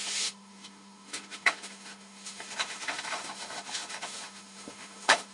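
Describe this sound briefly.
Sail fabric being handled and worked on a wooden workbench: stretches of cloth rustling and sliding.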